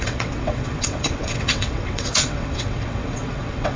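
Crab shell being picked apart by hand: a scatter of small clicks and snaps, with one sharp, louder crack a little past two seconds in.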